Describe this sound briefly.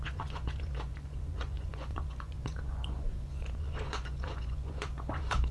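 Mouth sounds of eating fruit hwachae (Korean fruit punch) from a wooden spoon: chewing soft fruit in syrup, with many quick, wet clicks. A steady low hum lies underneath.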